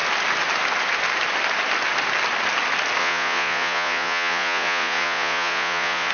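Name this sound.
applause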